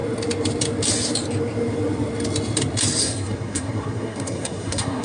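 Kitchen knife slicing a peeled raw potato into long strips on a hard countertop: irregular crisp cuts and taps of the blade, the sharpest about three seconds in, over a steady low hum.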